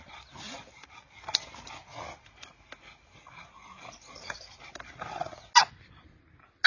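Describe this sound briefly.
English bulldogs barking.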